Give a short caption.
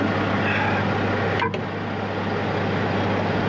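Semi-truck diesel engine idling steadily.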